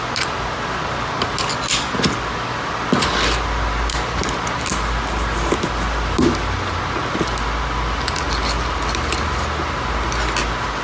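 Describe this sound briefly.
Small plastic LEGO pieces clicking and tapping as they are picked up and handled on a wooden tabletop, in scattered sharp clicks.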